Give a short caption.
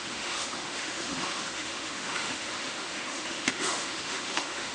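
Chopped eggplant, onion and tomato paste frying in oil in a metal pot, with a steady sizzle. A few sharp knocks of the wooden stirring spoon against the pot.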